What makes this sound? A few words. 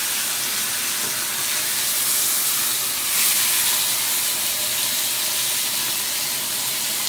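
frying food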